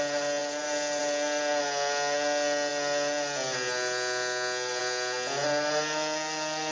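Pulse MIG welding arc on thin aluminum, buzzing steadily at the machine's pulse rate. The buzz drops in pitch about three and a half seconds in and steps back up about two seconds later, as the synergic settings are turned down and back up.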